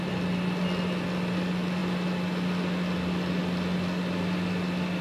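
Steady low machine hum over an even hiss, unchanging throughout.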